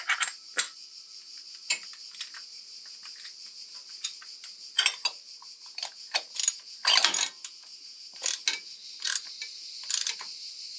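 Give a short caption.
Scattered metallic clicks, taps and short scraping rattles at irregular moments, from hands working parts on a motorcycle engine during an oil change. A steady high chirring of crickets runs underneath.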